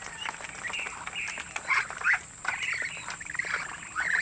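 Muscovy ducks and their ducklings feeding together from a metal tray: many short, high calls scattered throughout, mixed with quick sharp taps as bills peck against the tray.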